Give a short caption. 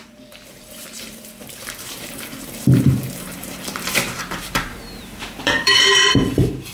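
Pots, dishes and metal utensils clinking and clattering in a few short bursts.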